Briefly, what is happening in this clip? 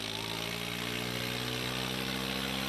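Swaraj 855 tractor's diesel engine running at full throttle under heavy load while pulling against another tractor.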